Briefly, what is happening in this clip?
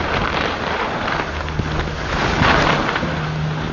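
Skis sliding and scraping over packed snow, with wind rushing on the action camera's microphone.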